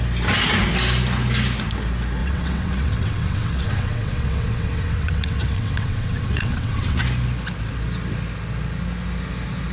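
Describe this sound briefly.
Light metal clicks and scrapes as V packings are pressed down into an airless sprayer pump's packing housing with a tool, over a steady low machine hum whose deeper tone cuts in and out.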